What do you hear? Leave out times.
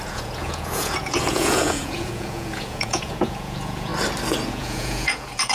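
Several people eating pho: slurping noodles and broth, with spoons and chopsticks clinking against bowls, over a low steady hum.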